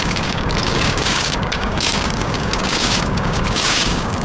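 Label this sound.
footsteps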